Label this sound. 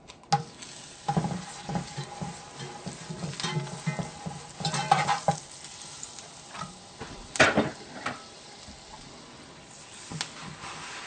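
frying pan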